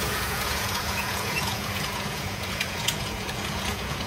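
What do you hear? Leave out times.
Model railway train running on the layout: a steady low rumble with a constant hum from the locomotive's motor and wheels, and scattered light clicks as the wheels pass over rail joints.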